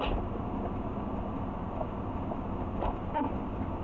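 Hands working at a tight-fitting cardboard box lid, with a short sharp scrape or knock just after the start and another about three seconds in, over a low steady background hiss.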